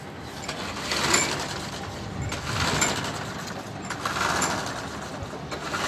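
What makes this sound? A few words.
lawn mower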